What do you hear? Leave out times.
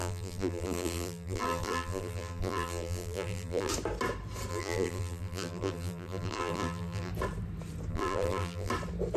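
A utensil stirring and scraping in a metal cooking pot, with frequent irregular clinks against the pot.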